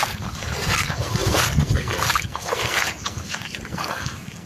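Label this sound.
wading water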